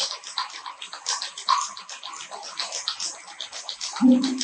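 Battery-powered crawling crab toy running on a tiled floor, a fast, irregular clicking and rattling of its mechanism. About four seconds in comes one short, low voiced sound.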